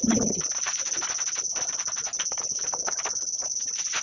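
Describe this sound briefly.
Hands pulling ripe jackfruit bulbs out of the split fruit's fibres, with faint small clicks and rustles. A steady high-pitched whine runs underneath.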